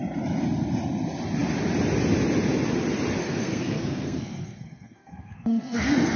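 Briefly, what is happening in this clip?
Baltic Sea surf breaking and washing up a sandy beach.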